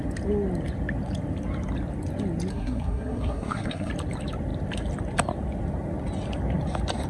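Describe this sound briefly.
Hands and catfish splashing and sloshing in shallow muddy water, with scattered sharp splashes.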